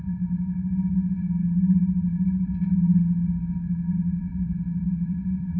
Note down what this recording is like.
a discarded empty glass bottle sits in the grass alongside the ruined staircase. all recordings on this spot were made within a few square meters' radius.